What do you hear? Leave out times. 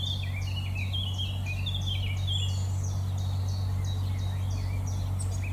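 Small birds chirping and singing in quick, short notes, with a steady low hum underneath.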